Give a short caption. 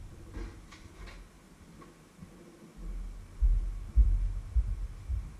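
Heavy low thuds close to the microphone, in two spells, like footsteps coming up and walking away. In between are a few light clinks and knocks as a pan is set down in the kitchen sink.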